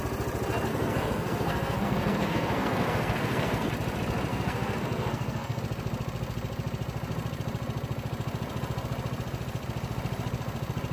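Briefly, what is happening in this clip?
Small gasoline engine of a Timbery M100 portable bandsaw mill running steadily at idle.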